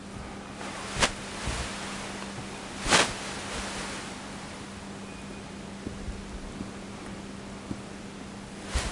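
Dry-erase marker drawing lines on a whiteboard, heard as a few short strokes over steady wind-like hiss on the microphone.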